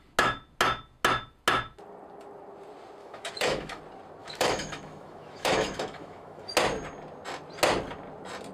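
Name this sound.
hammer and anvil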